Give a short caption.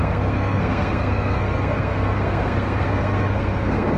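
A vehicle engine idling steadily, with a constant low hum and a thin steady whine.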